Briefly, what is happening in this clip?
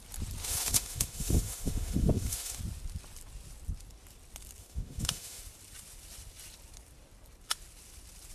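Leafy hisakaki (Eurya japonica) branches rustling as they are handled and harvested from the shrub, with scattered sharp clicks.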